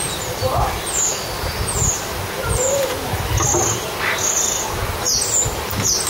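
A small bird chirping: a series of short, high chirps about once or twice a second, with two louder falling chirps near the end. Faint knocks underneath from hands working on the carburettors.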